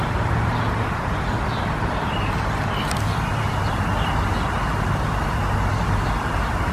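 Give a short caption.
Steady outdoor background rumble, heaviest at the low end, with faint high chirps now and then.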